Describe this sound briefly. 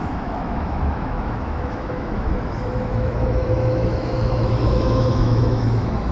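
Steady city traffic noise heard from a moving bicycle on a busy street.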